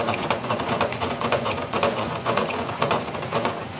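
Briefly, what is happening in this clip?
A 2023 Marucci CATX Composite USSSA bat turning between the rollers of a hand-operated bat-rolling machine: a steady low hum under many small clicks and creaks.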